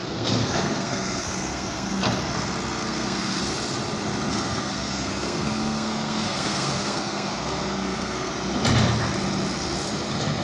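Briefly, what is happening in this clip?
Wheeled hydraulic excavator's diesel engine running steadily while it digs.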